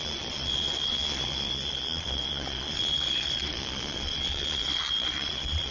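Crickets singing, a steady high-pitched trill with brief breaks, over a low rumble, with a few soft knocks near the end.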